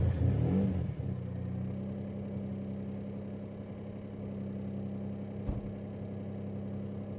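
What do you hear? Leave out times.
Cold start of a turbocharged Mazda MX-6 engine, not run all night.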